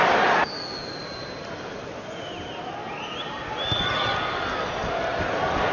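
Stadium crowd noise that drops suddenly about half a second in to a hushed, low murmur, the crowd quieting for a penalty kick at goal, with a few faint whistles. It grows slightly louder in the second half.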